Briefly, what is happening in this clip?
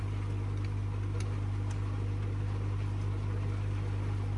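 Steady low electric hum of pond pump equipment running.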